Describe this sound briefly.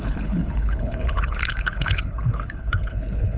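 Underwater sound from a chest-mounted action camera on a snorkeler: a steady low rumble of water moving against the housing, with gurgling, scattered clicks and a faint steady hum underneath.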